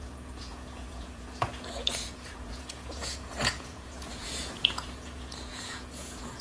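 Toddler chewing finger food and sucking his fingers: faint wet mouth smacks and a few short clicks, over a low steady hum.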